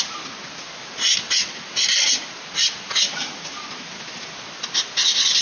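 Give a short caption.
Charcoal stick scratching across drawing paper in quick, short strokes. The strokes come in bunches of several at a time, with brief pauses between the bunches.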